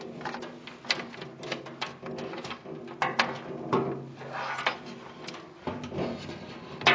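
A clear acrylic shelf handled and slid into a steel-and-glass display cabinet: irregular clicks and knocks of plastic against metal and glass, the loudest near the end, over a steady hum.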